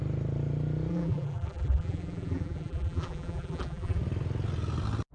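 Motorcycle engine heard from the rider's seat, running steadily and then easing off about one and a half seconds in as the bike slows. The sound cuts off abruptly just before the end.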